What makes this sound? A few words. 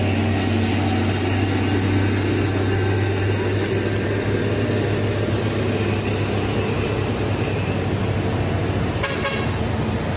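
truck engine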